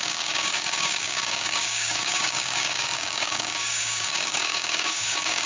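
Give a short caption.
A variable-speed Makita hand drill drives a case-boring cutter that cuts aluminium from a GY6 150cc (157QMJ) scooter engine case to widen the cylinder opening. It makes a steady grinding, scraping whir that dips briefly a few times.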